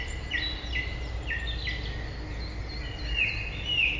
Forêt domaniale du Montcel, vaste espace forestier, fréquenté par les grives et de nombreux oiseaux. La cloche du Montcel.